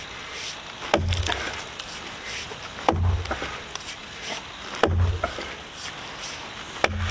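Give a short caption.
An axe chopping roots off a robinia log's root end.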